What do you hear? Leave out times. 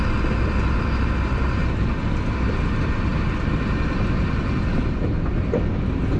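Chenglong 375 tractor truck's diesel engine running steadily along the highway, with tyre and road noise, heard from inside the cab.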